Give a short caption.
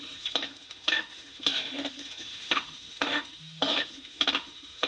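Metal spatula scraping and knocking against a wok as cubed vegetables fry in hot oil, over a steady sizzle.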